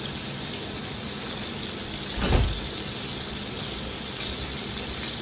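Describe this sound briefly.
Chicken thighs sizzling in a frying pan: a steady hiss, broken by four sharp knocks.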